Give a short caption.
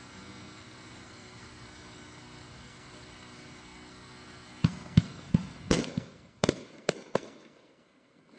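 A 25-shot consumer firework cake (Street Outlaw) firing.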